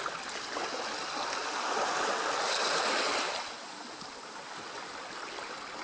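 Small sea waves lapping on a sandy shore, a steady wash that swells into one louder rush of a wave running up the sand about two and a half seconds in, then settles back.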